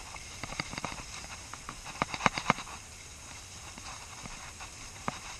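Skis sliding downhill over snow, with scattered sharp clacks and clicks, a cluster about half a second in and another around two seconds in, over a low steady rumble.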